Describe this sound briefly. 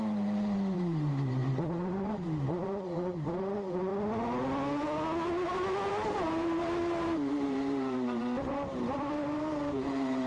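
Super buggy's engine heard onboard, revving hard and dropping back again and again as the car accelerates, lifts and brakes through the corners, its pitch sweeping up and falling many times.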